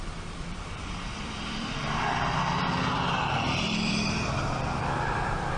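A motor vehicle driving past on the road, its engine and tyre noise swelling to a peak about two and a half to three and a half seconds in and then fading away.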